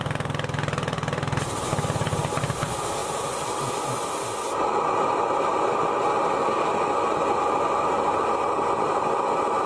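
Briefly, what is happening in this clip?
Steady hissing roar of the propane burner that heats the hot tube on a 1905 Reid hot-tube two-cycle oilfield engine.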